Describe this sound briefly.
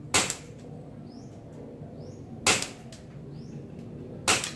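Double Bell Vorpal Bunny (aDB796-1) gas blowback BB pistol firing about fourteen single shots, each a sharp crack.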